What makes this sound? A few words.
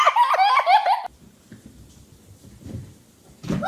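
laughter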